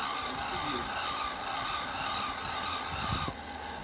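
A 200-watt friction-drive electric bicycle motor running under load, its roller driving against the rear tyre with a steady whine and rasping rub. The whine cuts out about three and a half seconds in, just after a couple of low knocks.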